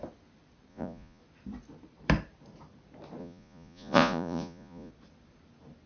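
Make-up tools being handled: a handful of light clicks and knocks, the loudest about two and four seconds in, the last trailing into a short rustle.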